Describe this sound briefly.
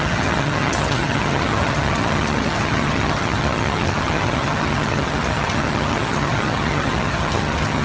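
Heavy rain falling steadily on leafy plants and bare soil, a dense even hiss.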